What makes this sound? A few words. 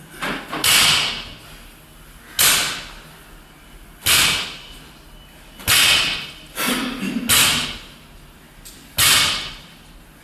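barbell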